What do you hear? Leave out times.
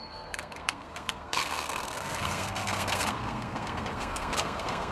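Crinkling and crackling of a paper cover sheet being peeled off a banner, in sharp clicks.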